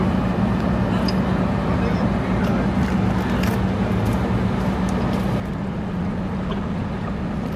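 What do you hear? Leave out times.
A vehicle engine idling with a steady low hum under street noise.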